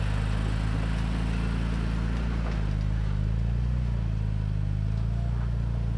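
Toyota Tacoma pickup's engine running at low, steady revs under load as the truck crawls up a steep rock ledge.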